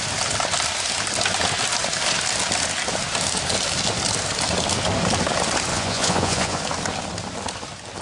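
Fire crackling, a dense irregular run of snaps and pops over a low rushing noise, fading toward the end.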